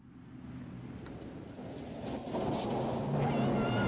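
A Volvo station wagon approaching, its engine and tyres growing steadily louder. Near the end its tyres slide and crunch across loose gravel.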